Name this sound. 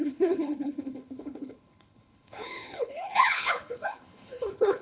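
laughter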